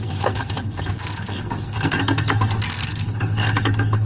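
Ratchet wrench clicking in two short bursts of rapid ticks as it is swung back and forth, tightening a go-kart's centrifugal clutch bolt, with a few single clicks and knocks of the tool between them.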